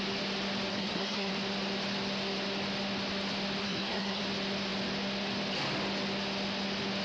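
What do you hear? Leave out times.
Automatic flour bag-packing machine and its conveyor running: loud, steady machine noise over a constant motor hum.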